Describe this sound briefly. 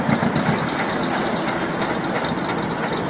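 Diesel-driven paddlewheel narrowboat under way: the engine running steadily while the stern paddlewheel turns, with a fast, even mechanical clatter.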